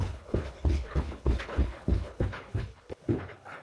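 A person climbing carpeted stairs: dull footsteps about three a second, easing off near the end as the top is reached.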